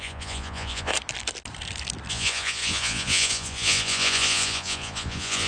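Clear plastic bag of ground beef crinkling and rustling as it is handled and tipped into a stainless steel bowl, with a low wind rumble on the microphone.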